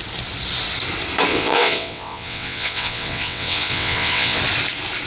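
Small loose metal parts clinking and tapping: nuts, washers and load-spreader plates being handled as they come off intake manifold studs by hand. A couple of sharper clinks come about one and a half to two seconds in, one ringing briefly.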